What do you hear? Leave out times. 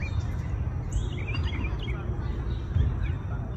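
Small birds chirping and calling over a steady low outdoor rumble.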